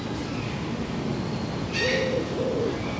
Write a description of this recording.
General atmosphere in Burgers' Zoo, Arnhem. Recorded with my Zoom's internal mics near the Flamingo pond.